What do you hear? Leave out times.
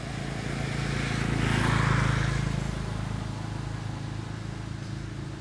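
Motor vehicles passing on a road.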